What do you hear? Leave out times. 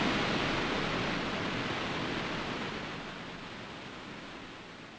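Edited sequence of rushing noise: a short swell of noise that rises and falls, a moment of silence.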